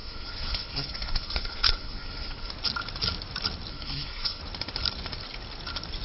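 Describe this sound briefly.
Mourning dove pecking at seeds on a wooden platform feeder: irregular light clicks and taps throughout.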